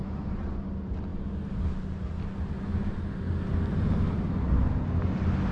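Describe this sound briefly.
A motor engine running steadily, with wind buffeting the microphone.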